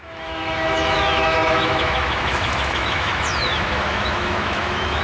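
An approaching diesel freight locomotive sounds its air horn in one long multi-note chord that stops about four seconds in. The engine's low rumble goes on underneath throughout, with a few bird chirps above it.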